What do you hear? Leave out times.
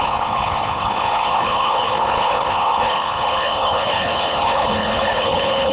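Small electric motor of a homemade robot lawnmower spinning its hacksaw-blade cutter: a steady whine made of several tones.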